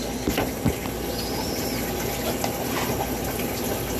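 A few light knocks and clicks about half a second to a second in, from things being handled, over a steady low hiss.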